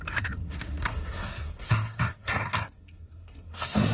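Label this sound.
water faucet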